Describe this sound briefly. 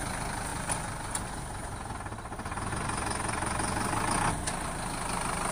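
Sonalika Tiger DI-65 CRDI tractor's four-cylinder common-rail diesel engine idling steadily and faintly, with no knock.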